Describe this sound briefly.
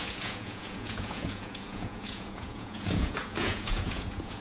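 Scattered knocks, scrapes and rustles from a large cardboard shipping box being handled and opened.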